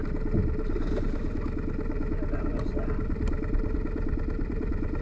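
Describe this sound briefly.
Boat's outboard motor idling steadily.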